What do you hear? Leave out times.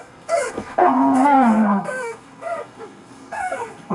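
Alaskan Malamute whining and grumbling in play while she mouths her chicken toy: a string of short rising-and-falling whines.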